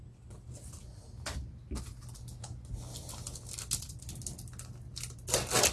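A foil Yu-Gi-Oh booster pack wrapper being torn open and crinkled apart, loudest about five and a half seconds in, after faint rustling of trading cards being handled.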